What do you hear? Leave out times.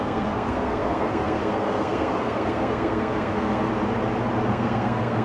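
Steady machine hum: a low drone of several held tones under an even hiss, unchanging in level.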